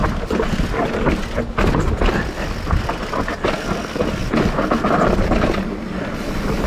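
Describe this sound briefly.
Mountain bike riding down a bike-park trail: the tyres run over dirt and rock with a steady rush, and the bike rattles and knocks many times over the bumps.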